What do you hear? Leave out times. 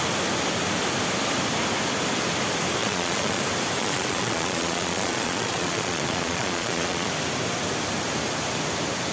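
Waterfall cascade, whitewater rushing over rock close by: a loud, steady rush of water with no pauses.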